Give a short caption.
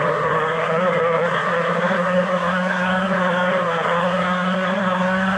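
Homebuilt FPV quadcopter's T-Motor Velox 2306 2400 kV brushless motors and propellers whining in flight.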